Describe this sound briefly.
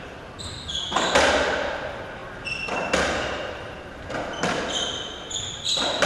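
Racketball rally on a squash court.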